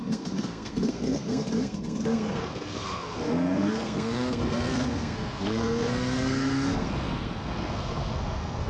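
KTM 250 two-stroke dirt bike running on a new exhaust: a few quick throttle blips, then it accelerates away, the engine note rising through two upshifts about three and a half and five and a half seconds in before holding a steadier speed.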